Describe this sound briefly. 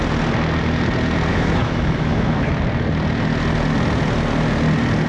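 ATV engine running steadily under way, its pitch wavering slightly with the throttle, over a steady rush of wind noise.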